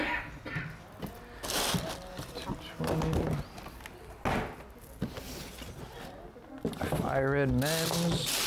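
Indistinct voices in a shop, with a single sharp knock about halfway through as a cardboard shoebox is set down on the counter, and papery rustling from tissue paper in a shoebox near the end.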